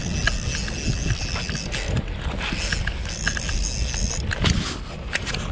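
Wind buffeting the microphone in a steady low rumble, with scattered small clicks and a brief louder rush near the end.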